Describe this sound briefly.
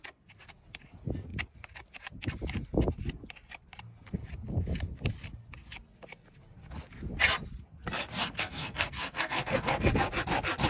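Farrier's flat hoof rasp filing the bottom of an overgrown horse hoof, in a steady rhythm of back-and-forth scraping strokes.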